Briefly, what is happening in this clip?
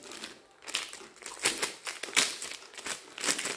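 Crinkling and crumpling of a shiny plastic instant-noodle packet (RumPum) being handled and turned in the hands.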